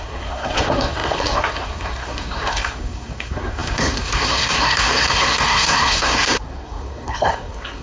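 Kitchen utensil sounds: faint clinks of a spoon and dishes, then a louder spell of busy clinking and rattling, like stirring or mixing in a cup, that starts with a sharp knock about halfway through and stops abruptly, followed by one more knock.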